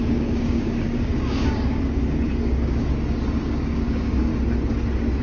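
Passenger ferry under way, its engines running as a steady low rumble with a constant hum.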